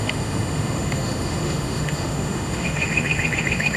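Insects chirping in marsh grass: a steady high buzz with a repeating pulsed chirp of about five beats a second. About three seconds in, a rapid chattering trill of a dozen or so quick notes joins.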